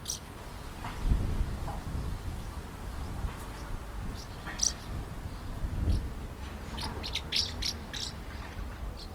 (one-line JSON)
{"title": "Common house martin - Delichon urbicum", "date": "2021-07-17 12:56:00", "description": "Common house martin (Delichon urbicum) singing. Village life on a Saturday afternoon. Recorded with Zoom H2n (XY, on a tripod, windscreen) from just below the nest.", "latitude": "46.18", "longitude": "16.33", "altitude": "203", "timezone": "Europe/Zagreb"}